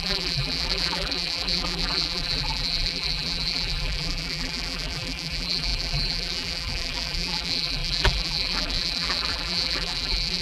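Jungle insects, crickets or cicada-like, trilling in a steady high-pitched chorus that pulses. A single sharp knock about eight seconds in, followed by a few lighter clicks.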